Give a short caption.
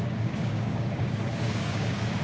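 Ferry under way: a steady low engine rumble with water churning along the hull.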